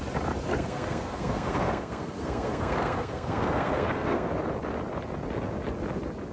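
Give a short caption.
Strong storm wind buffeting the microphone in gusts, over the steady noise of heavy surf breaking.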